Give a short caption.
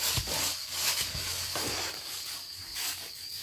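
Crickets trilling steadily on one high note, with scattered rustling and knocks of someone moving through leafy plants.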